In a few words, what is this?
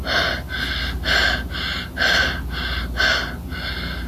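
breathing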